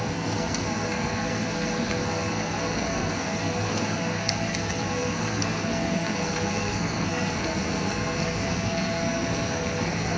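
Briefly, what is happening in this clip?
Small electric flat-die pellet mill running under load, pressing feed mash into pellets: a steady mechanical hum from the motor, belt drive and die, with a few steady tones held throughout.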